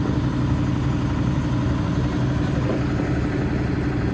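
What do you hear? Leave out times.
Hitachi Zaxis 210K excavator's diesel engine running steadily.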